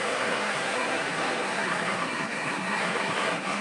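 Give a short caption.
Steady mechanical whirring hum with several held tones, unchanging throughout.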